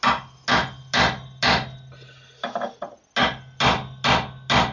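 Hammer striking a steel chisel on a ball joint retaining nut, about ten sharp blows at roughly two a second with a short pause midway, each with a brief metallic ring. The chisel is staking the nut so it will not back off.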